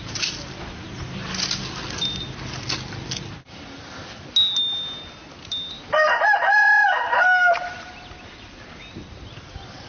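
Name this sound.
animal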